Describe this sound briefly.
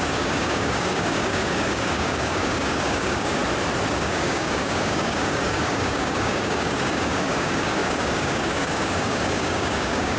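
Shequaga Falls, a tall waterfall cascading down a partly frozen rock face: a steady, unbroken rush of falling water.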